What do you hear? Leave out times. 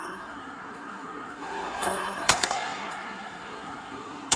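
Steady outdoor night ambience with a low hiss.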